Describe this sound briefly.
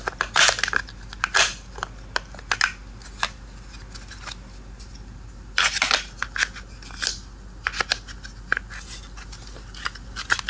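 Scattered clicks and light knocks of rifle parts and a polymer drop-in handguard being handled and fitted by hand, irregular and spaced out.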